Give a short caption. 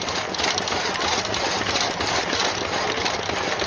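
Vintage engine-driven machinery running steadily: a rapid, even mechanical clatter over a low engine hum.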